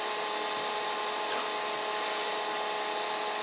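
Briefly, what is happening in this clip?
Steady hum of a computer's cooling fans, a whine of several held tones over a soft hiss, unchanging throughout.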